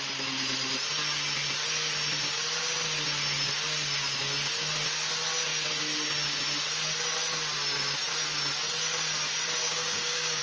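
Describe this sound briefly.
Electric angle grinder with a sanding pad running steadily with a high whine.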